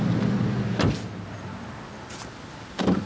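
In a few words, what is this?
car door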